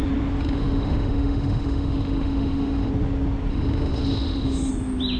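Car driving: low road rumble and a steady engine hum that drops slightly in pitch about four and a half seconds in as the car eases off. A few short bird chirps come in over it near the end.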